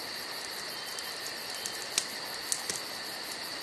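Campfire crackling: a steady hiss broken by a few sharp pops, with a steady high-pitched tone underneath.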